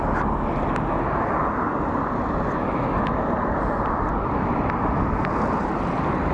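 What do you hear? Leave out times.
Road traffic on a multi-lane road heard from a moving bicycle: a steady rush of passing cars and trucks over a low rumble.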